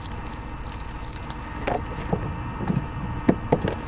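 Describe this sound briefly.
Irregular clicks, knocks and small rattles of hands working inside an under-sink cabinet, handling the automatic kitchen faucet's battery pack, which takes four AA batteries, over a steady low background hiss.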